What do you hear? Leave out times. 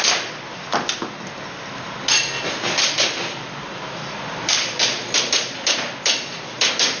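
Airsoft pistol firing in quick pairs and short strings of sharp clacks, with short pauses between strings as the shooter moves between targets.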